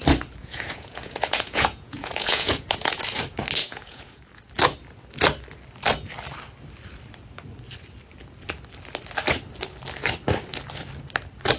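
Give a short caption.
Hands squeezing, stretching and folding glossy slime, making irregular sharp pops and crackles that come in clusters with quieter gaps between.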